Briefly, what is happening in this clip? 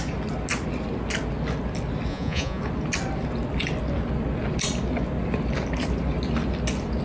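Close-miked mouth sounds of eating kinilaw, raw fish with onion, by hand: chewing with many short, sharp clicks and smacks.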